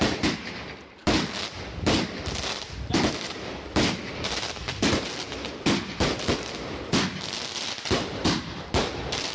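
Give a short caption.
Firework barrage going off.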